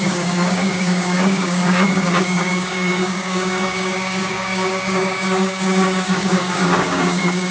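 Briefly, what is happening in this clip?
Electric random-orbit palm sander starting up and running steadily with a hum and a high whine as it sands a wooden cabinet face frame, smoothing out router burn marks at the corners.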